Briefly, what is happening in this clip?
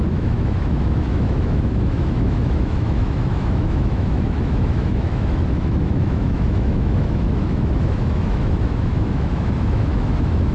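Steady road noise of a car travelling at highway speed on wet pavement: a continuous rush of tyre hiss and wind, with no distinct engine note.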